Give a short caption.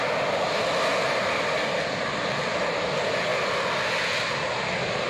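AV-8B Harrier jump jet's Rolls-Royce Pegasus vectored-thrust turbofan running at high power while the jet lifts off and holds a hover.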